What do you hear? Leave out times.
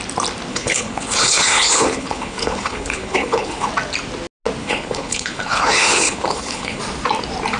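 Close-miked eating sounds: wet chewing and lip-smacking clicks of someone eating spicy seblak soup with meatballs and noodles. Three louder, drawn-out slurps stand out along the way.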